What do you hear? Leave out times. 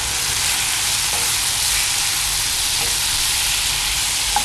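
Shrimp, squid and mussels sizzling in a frying pan with garlic and chili, a steady hiss. It is broken by a few sharp knocks and clicks as the pan is stirred with a wooden spatula.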